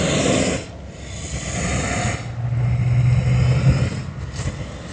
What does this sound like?
Sound effects > Animals
Mules - Mule Breaths, Close Perspective
Recorded with an LG Stylus 2022. A mule, a hybrid crossing sired by a donkey jack to a horse mare, took breaths through its nose.
hybrid, farm, breath, equine, donkey